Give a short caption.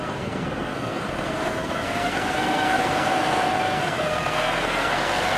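A CLAAS Talos 240 tractor's diesel engine running steadily under load as it pushes and works soil.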